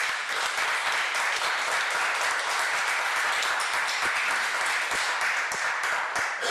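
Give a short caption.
Applause.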